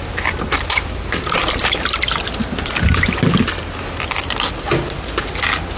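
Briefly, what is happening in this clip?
Water splashing and sloshing in a basin as hands rub and rinse red cabbage and lettuce, in irregular splashes and drips.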